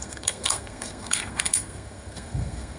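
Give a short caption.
Sharp metal clicks from the stainless steel caseback of an Omega Constellation watch as it is removed by hand.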